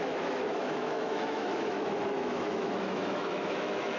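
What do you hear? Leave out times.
Racing trucks' engines running hard around a dirt oval: a loud, steady engine drone that rises and falls slightly as the trucks go past.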